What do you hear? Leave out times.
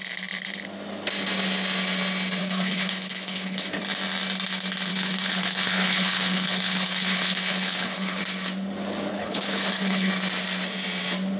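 A power tool working on metal, running steadily with a constant hum under hissy, crackling noise that comes in several long stretches with brief breaks between them.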